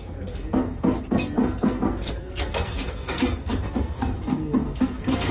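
A rapid run of sharp knocks, about three to four a second, over a steady low hum.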